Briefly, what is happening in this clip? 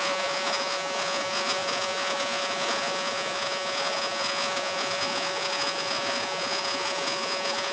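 Hoover Telios vacuum cleaner running steadily: a constant rush of air with a steady high whine from the motor, unchanging throughout.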